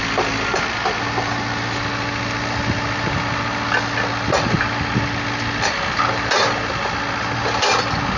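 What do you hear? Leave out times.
Diesel engine of a Takeuchi mini excavator running steadily.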